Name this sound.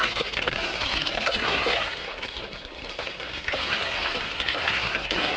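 soundtrack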